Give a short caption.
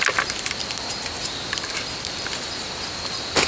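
Scattered snips, clicks and rustles of carrots and their leafy tops being trimmed by hand and tossed into a basket.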